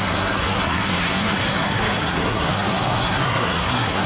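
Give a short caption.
Electric HPD20 motor turning the pusher propeller of a motorised hang glider trike in flight. It makes a steady low rush with a thin high whine.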